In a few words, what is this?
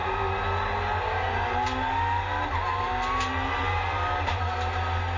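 race car engine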